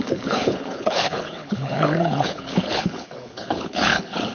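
A dog swimming with a stick in its mouth, splashing and paddling in pond water, with a brief growl that rises and falls about two seconds in.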